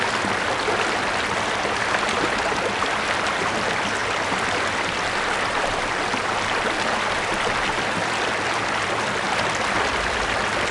Sur une pierre dans le lit du Sierroz au plus bas.
France métropolitaine, France